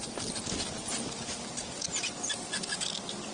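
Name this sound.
drill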